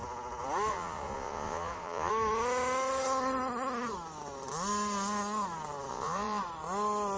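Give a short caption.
Small two-stroke engine of a radio-controlled car running hard, its pitch rising and falling over and over as the throttle is opened and shut.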